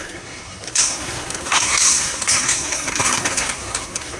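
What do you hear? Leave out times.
Pigeons cooing in a loft.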